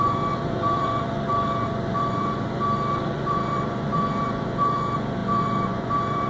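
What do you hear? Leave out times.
Boom lift's motion alarm beeping: one steady tone repeated at even, short intervals, over the low steady drone of an engine.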